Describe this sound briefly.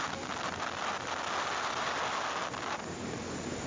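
Loud, steady wind noise buffeting the microphone over a low rumble.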